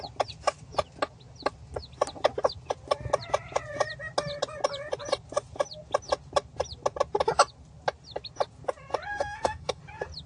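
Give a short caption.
One-day-old Silkie chicks peeping rapidly and constantly, while their mother hen clucks to them in several runs of low, repeated clucks.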